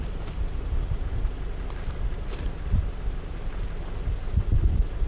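Wind buffeting the microphone: a steady low rumble with uneven stronger gusts, the strongest about four and a half seconds in.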